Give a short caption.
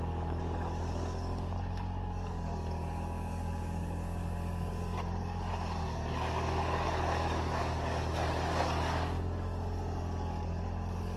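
Takeuchi TB014 mini excavator running steadily up close, a low diesel hum with a steady whine over it as the boom and bucket are worked.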